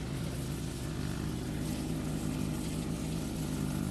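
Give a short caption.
Small engine-driven pressure washer running steadily, its water jet hissing against a Cummins 6BT diesel cylinder head being washed.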